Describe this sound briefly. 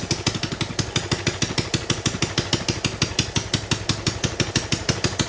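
Homemade single-cylinder overhead-cam engine running steadily with a rapid, even rhythm of firing pulses.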